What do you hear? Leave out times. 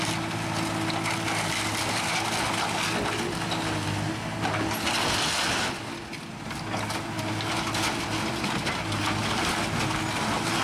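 Hydraulic excavator's diesel engine running steadily under load while its bucket crushes and tears apart barn timbers, with repeated cracking and splintering of wood.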